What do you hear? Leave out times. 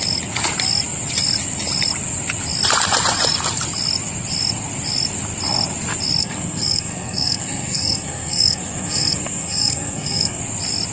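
Insects, likely crickets, singing.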